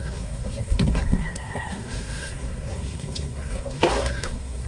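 Rooster crowing, one long drawn-out call starting about a second in, then a shorter call at about four seconds.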